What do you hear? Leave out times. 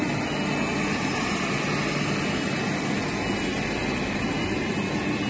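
Cable co-extrusion line running: steady machine hum and whir with faint high whines.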